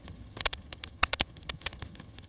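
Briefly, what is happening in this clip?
Vinyl LP playing the blank groove between two tracks: surface noise of scattered clicks and pops over a faint low hum.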